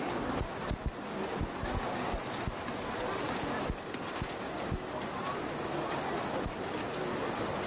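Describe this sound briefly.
Steady outdoor poolside ambience through a camcorder microphone.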